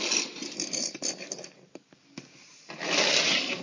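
Die-cast toy cars being moved across a wooden floor: a rolling, rattling noise for the first second and a half, and again briefly about three seconds in.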